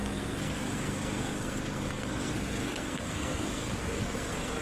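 An engine idling steadily, with a low even hum that does not change. One sharp click about two and a half seconds in.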